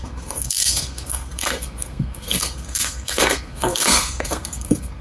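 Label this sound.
plastic membrane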